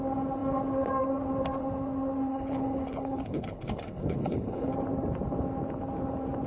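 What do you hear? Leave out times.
Bicycle rolling down a dirt forest trail: steady tyre and trail noise.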